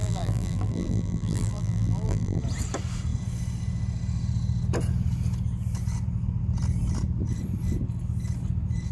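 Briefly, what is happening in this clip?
Radio-controlled drag cars making passes over a steady low rumble.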